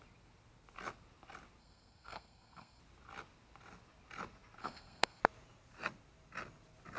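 Knife slicing the fillet away from an alligator gar's hard scaled skin in short scraping strokes, about two a second, with two sharp clicks about five seconds in.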